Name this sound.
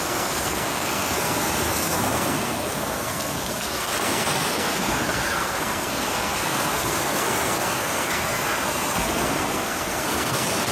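ocean waves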